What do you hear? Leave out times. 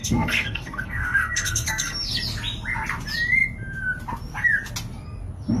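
White-rumped shama (murai batu) giving its breeding-season mating call: a fast run of short whistled notes sliding up and down, mixed with harsh squawky notes and sharp clicks.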